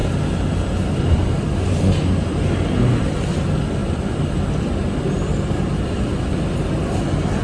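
Steady low background rumble, with no distinct event standing out.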